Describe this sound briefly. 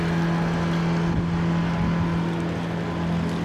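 Boom boat engine working hard while the boat pushes among floating logs.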